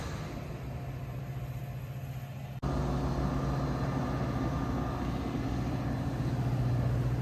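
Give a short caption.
Metra bi-level commuter train passing close by.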